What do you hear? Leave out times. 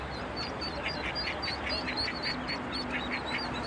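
Ducklings peeping.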